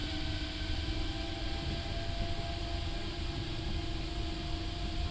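Osaka Monorail car heard from inside the cabin while running between stations: a steady low rumble from its rubber-tyred running gear on the track beam, with a steady motor whine.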